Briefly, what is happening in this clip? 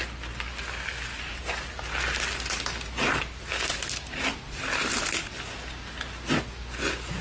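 Textured slime squeezed and kneaded by hand, giving irregular crackling pops and squelches, with a few louder pops along the way.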